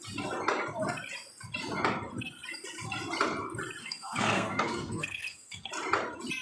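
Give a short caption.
Automatic paper cup forming machine running.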